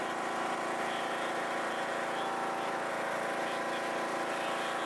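Riding lawn mower engine running steadily.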